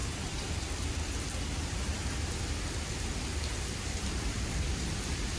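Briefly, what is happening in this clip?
Heavy rain falling on a wet paved road, drops splashing on the surface in a steady hiss with a low rumble underneath.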